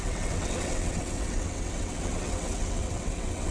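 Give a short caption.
Off-road motorcycle engine running under way, its revs climbing in steps as it pulls through the gears.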